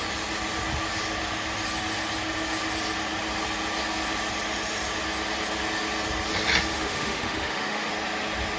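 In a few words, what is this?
buffing wheel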